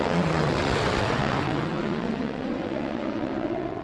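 Propeller-driven aircraft passing with its engines running, the pitch sinking slightly as the sound slowly fades.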